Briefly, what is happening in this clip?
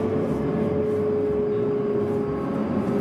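Nishitetsu limited-express electric train running at speed, heard from inside the passenger car: a steady rumble of wheels on rail.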